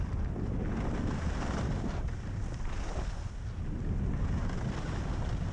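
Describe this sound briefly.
Heavy wind buffeting on a GoPro's microphone during a downhill ski run, with the hiss of skis scraping and carving on packed snow swelling and fading through each turn.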